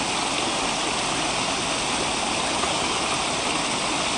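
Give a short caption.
Shallow stream water flowing and splashing over rocks in a steady rush.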